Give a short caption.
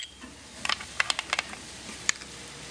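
A metal spoon stirring melted butter into chopped garlic, herbs and hot peppers in a ceramic bowl: wet scraping and stirring, with frequent sharp clinks of the spoon against the bowl.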